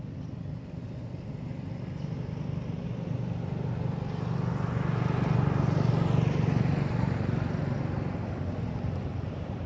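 Passing road traffic: a vehicle's noise swells to a peak about halfway through and fades, then another vehicle approaches near the end, over a steady low hum.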